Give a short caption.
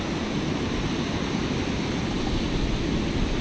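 Steady rush of water pouring over a dam spillway, a continuous noise with a heavy low rumble.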